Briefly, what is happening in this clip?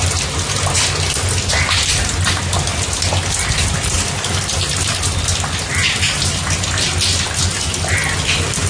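Light rain falling with many scattered drips, and rainwater running and trickling off a terrace.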